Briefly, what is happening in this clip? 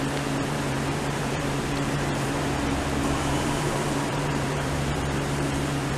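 Steady low machine hum, with a few light metallic clicks as clutch parts are fitted by hand on a Royal Enfield Bullet's clutch.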